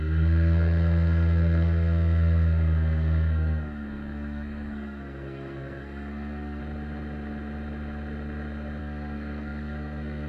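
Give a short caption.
Outboard jet motor on an inflatable boat running under way.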